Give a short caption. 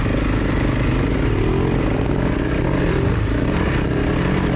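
Honda CRF300 Rally's single-cylinder four-stroke engine running while the bike is ridden off-road, its revs rising and falling repeatedly with the throttle.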